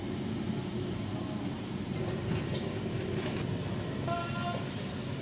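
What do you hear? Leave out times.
Busy restaurant kitchen noise: a steady mechanical rumble from the exhaust hood and gas-fired steamers, with steel plates and ladles clinking now and then and voices in the background.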